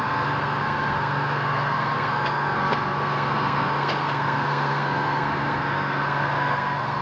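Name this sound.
boat engine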